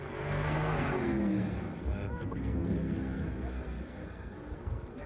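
A car passing by: its noise swells and fades over about two seconds, with its engine pitch falling as it goes past. A low rumble of traffic carries on after it.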